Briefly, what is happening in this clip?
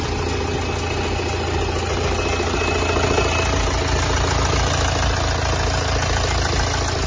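Freshly rebuilt BMW N47 2.0-litre four-cylinder turbodiesel running at a steady idle in a 2008 320d.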